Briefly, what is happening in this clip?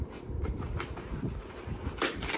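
Hands unwrapping and handling a jar candle's packaging: rustling and small clicks.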